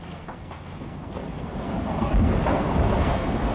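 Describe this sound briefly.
Reinforced concrete floor slab breaking off and crashing down as an excavator tears into a multi-storey concrete frame.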